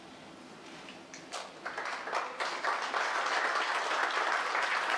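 Audience applauding: scattered claps about one and a half seconds in swell within a second or so to steady, full clapping.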